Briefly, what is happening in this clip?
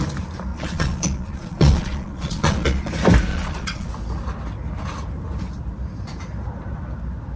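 An old brick wall being knocked apart by hand.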